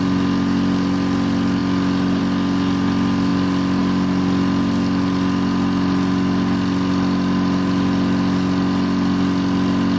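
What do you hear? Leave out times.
Engine running steadily, driving the hydraulics of a 1993 IMT crane under test.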